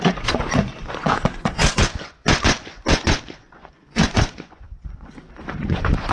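Pistol-caliber carbine firing rapid shots in a practical shooting course of fire: a few lighter cracks at first, then louder shots mostly in quick pairs, with short gaps between pairs. Near the end, footsteps scuffing on gravel.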